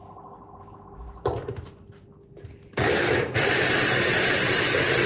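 A knock as a Braun stick blender is set onto its chopper bowl, then about a second and a half later the motor starts and runs loud and steady, its blade chopping vegetables for a pide filling.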